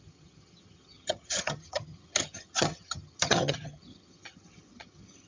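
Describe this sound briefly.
Thin clear plastic food tray being handled and its lid opened.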